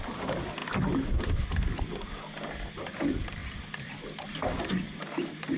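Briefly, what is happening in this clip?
Shallow water sloshing and splashing in irregular bursts.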